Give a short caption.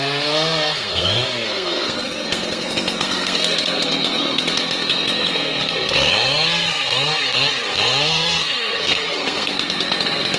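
Large two-stroke chainsaw cutting into a thick trembesi (rain tree) trunk. The engine revs up and down over and over, with stretches held at full throttle while the chain bites into the wood.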